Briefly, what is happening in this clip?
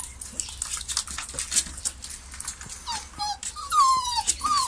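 Six-and-a-half-week-old cockapoo puppies whimpering and yipping: short, high whines that come and go.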